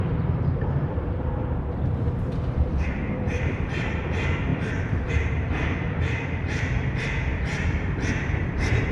Kiehlufer, Neukölln, Berlin - under bridge
under the bridge at Kiehlufer, Berlin. sound of cars, trains, birds and the nearby scrapeyard.
(geek note: SD702, audio technica BP4025)